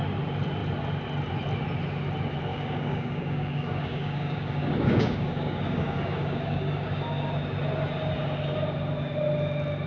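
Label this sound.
metro train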